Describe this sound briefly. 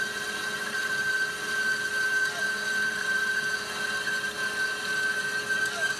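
Forte horizontal bandsaw sawing through a 35 mm steel bar.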